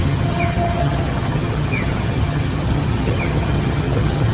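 Audible pedestrian crossing signal sounding short falling chirps at a steady pace, about one every second and a half, over steady street noise with a low traffic rumble. A brief steady tone sounds about half a second in.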